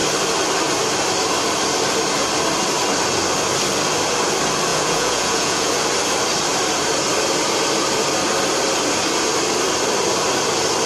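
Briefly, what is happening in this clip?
Hair dryer running steadily, an even rush of air noise.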